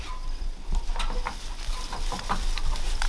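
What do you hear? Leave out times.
Tall grass rustling and swishing as someone pushes through it on foot, with many short scattered crackles, over a steady low rumble on the microphone.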